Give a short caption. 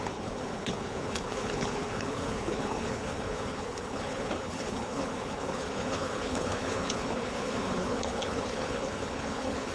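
Steady hum of a calm honey bee colony at an open hive, with a few sharp clicks and knocks scattered through as the wooden frames are handled.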